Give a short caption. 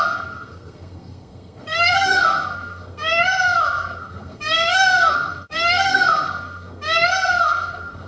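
An animal calling over and over.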